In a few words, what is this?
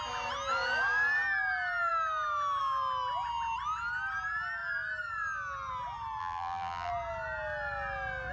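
siren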